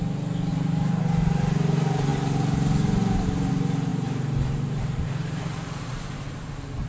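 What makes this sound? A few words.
vehicle engine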